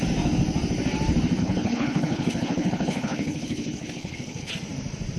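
A small engine running with a rapid, even beat, slowly getting quieter over the last couple of seconds.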